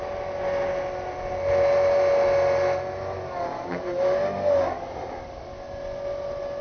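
Tarot 450 electric RC helicopter in flight, its motor and rotors giving a steady whine. The pitch wavers, dipping and rising, a little past the middle.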